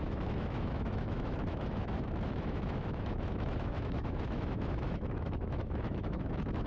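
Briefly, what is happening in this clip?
Loud, steady wind buffeting the microphone.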